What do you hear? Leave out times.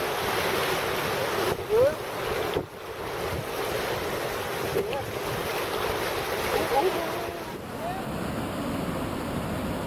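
Steady loud roar of whitewater in a big river rapid.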